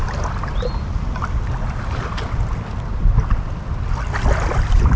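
Wind buffeting the microphone at the seashore: a steady, ragged low rumble that swells a little near the end, with a few light clicks and knocks from handling.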